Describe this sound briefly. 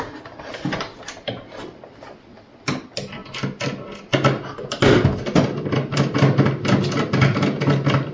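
Screwdriver backing screws out of a desktop PC motherboard in its steel case: several stretches of rapid clicking and grinding metal.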